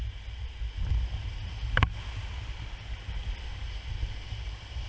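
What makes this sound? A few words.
river rapids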